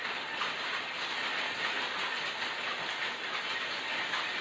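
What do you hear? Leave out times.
Shuttle loom converted to a rapier loom running at speed and weaving plain cloth: a loud, fast, steady mechanical clatter of rapid beats.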